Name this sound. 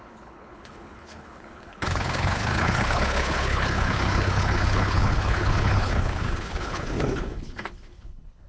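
diesel engine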